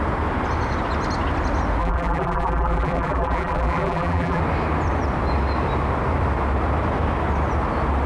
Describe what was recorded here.
The Drive High Street Moorfield, In the warm wind, the snow is melting fast, A sense of release, from the cold, a first glimpse of spring